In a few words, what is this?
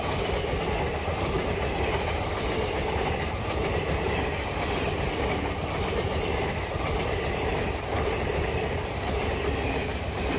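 diesel train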